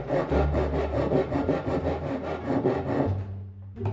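Fine-toothed hand saw cutting through a thick wooden board in quick back-and-forth strokes, which stop about three seconds in. A single sharp knock follows near the end.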